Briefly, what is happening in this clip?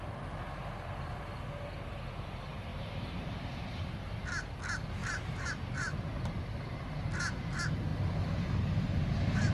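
A crow cawing in short runs of two to five harsh calls, repeated several times, over a steady low rumble.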